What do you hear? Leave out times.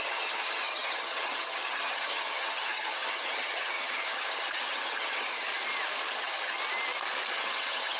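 Splash-pad fountain jets spraying steadily, the water pattering on the paving.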